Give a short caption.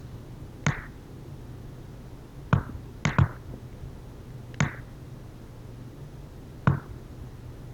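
Computer mouse clicking.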